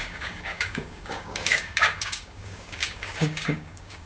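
A Siberian Husky puppy and a German Shorthaired Pointer play-fighting on a tile floor: scuffling, with quick clicks of claws on the tiles, and a brief low vocal sound, a growl or voice, about three seconds in.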